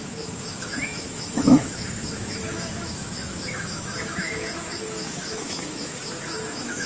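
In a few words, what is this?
insects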